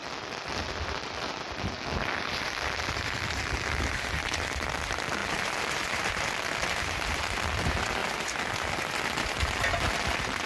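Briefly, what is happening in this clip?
Steady rain pattering on plastic sheeting and gravel, a dense hiss of countless drops.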